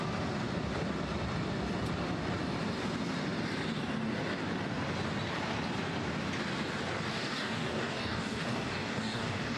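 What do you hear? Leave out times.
BNSF freight train passing.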